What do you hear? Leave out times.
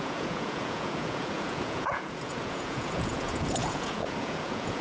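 A dog yipping.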